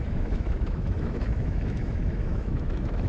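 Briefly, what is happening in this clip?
Wind buffeting the microphone over the steady rumble of a mountain bike rolling fast down a dirt singletrack, with frequent small clicks and rattles from the bike.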